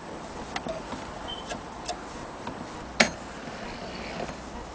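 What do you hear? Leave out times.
Singer 28K hand-crank vibrating-shuttle sewing machine being cranked.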